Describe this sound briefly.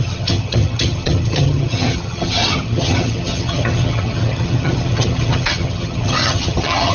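Meat cleaver chopping cooked chicken on a thick wooden chopping block.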